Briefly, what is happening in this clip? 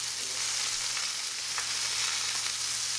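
Chuck steak searing in a hot cast-iron skillet, sizzling steadily as it browns and takes on grill marks.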